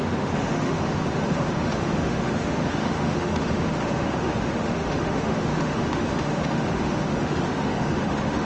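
Steady driving noise heard from inside a moving vehicle: engine running and tyres on wet pavement, an even noise with no changes.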